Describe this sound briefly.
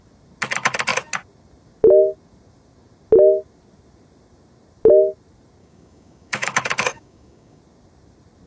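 Computer keyboard typing in three short bursts of rapid clicks, between four brief low chat-message notification chimes as messages arrive and are sent.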